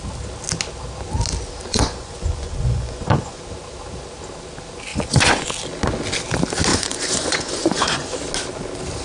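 Paper leaflet handled and its pages turned by a gloved hand: a few sharp crinkles and taps, then a denser burst of paper rustling and crackling from about four and a half seconds in.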